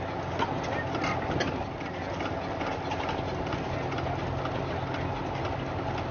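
Small hit-and-miss farm engine running, a steady low engine hum with scattered sharp clicks.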